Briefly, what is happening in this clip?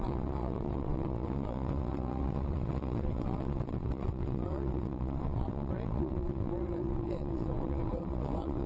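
Lamborghini V10 engine heard from inside the cabin at track speed, over steady road and wind noise.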